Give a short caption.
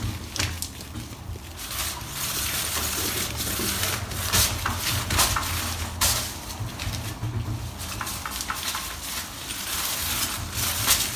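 A ferret and a kitten scampering and scuffling on an artificial-turf mat and plastic sheeting: a continuous scratchy rustle with scattered clicks and taps, over a low steady hum.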